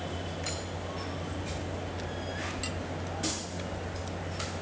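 Restaurant dining-room noise: a steady low hum and hiss, with scattered sharp clinks of plates and cutlery, about five of them, the loudest a little past the middle.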